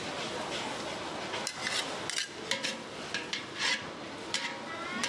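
Metal spatula scraping and clanking against a cooking pan as pad thai noodles are stir-fried, with a run of sharp irregular clinks from a little under two seconds in.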